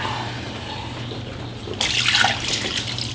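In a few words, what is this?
coolant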